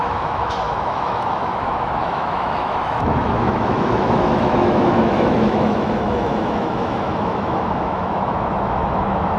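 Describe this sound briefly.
Heavy diesel trucks passing at highway speed: a steady roar of tyres on the road.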